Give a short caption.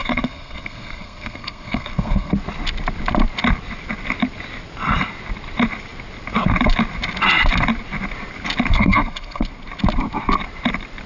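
A climber moving hand over hand on rock and fixed chains: irregular knocks, scuffs and rustles of gloved hands and body against the granite and metal.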